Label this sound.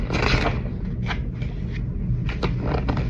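handling noise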